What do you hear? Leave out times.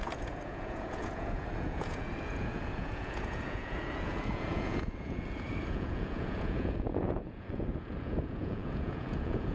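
Wind rushing over the microphone of a rider on a Voro Motors Emove Roadrunner electric bike at speed.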